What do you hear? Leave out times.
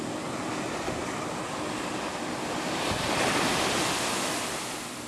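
Small sea waves breaking and washing up a sandy beach, a continuous surf rush.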